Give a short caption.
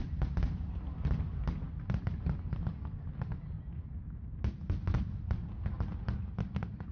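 Aerial fireworks display.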